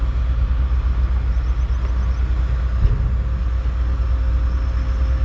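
Steady drone of heavy construction machinery engines across a building site, over a constant low rumble.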